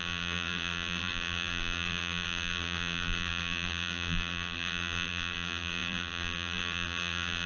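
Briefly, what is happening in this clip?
Motorcycle riding at speed: steady engine and road noise mixed with wind rushing over the microphone, and a few thumps from bumps or buffeting.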